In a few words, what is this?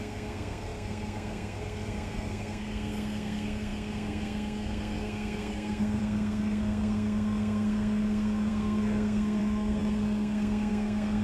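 fan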